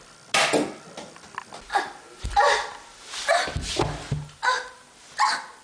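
A dog barking, about seven short barks spaced under a second apart, with a couple of heavy thumps in the middle.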